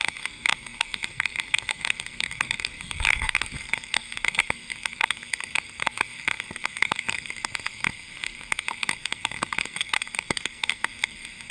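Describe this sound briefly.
Raindrops striking the camera's housing and microphone as a dense, irregular patter of sharp taps during a heavy downpour.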